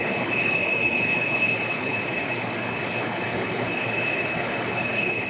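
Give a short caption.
Blown-film plastic extrusion machine running: a steady industrial drone of motors and blowing air.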